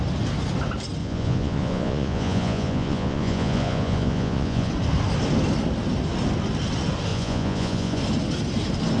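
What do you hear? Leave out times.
Freight wagons of a long coal train rolling past close by: a steady rumble of steel wheels on rail with a clatter as they cross the rail joints.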